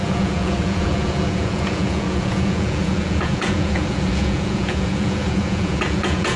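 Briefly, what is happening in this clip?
Wooden spatula stirring rice in a wok, knocking against the pan.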